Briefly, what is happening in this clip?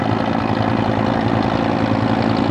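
MTZ-82 tractor's four-cylinder diesel engine running steadily as the tractor drives toward the listener.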